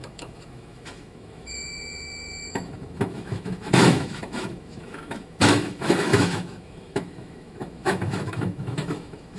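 Metal clanks and scrapes of hand tools and a large steel snap ring being worked into a Toyota A340 automatic transmission case. The sharpest clank comes a little under four seconds in and another about five and a half seconds in, with a run of lighter knocks near the end. A short steady high beep lasts about a second, starting a little over a second in.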